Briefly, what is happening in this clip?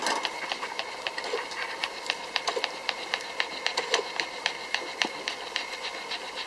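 Lhasa Apso mother dog licking her newborn puppies.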